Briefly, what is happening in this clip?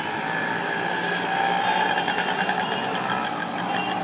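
Busy city street traffic.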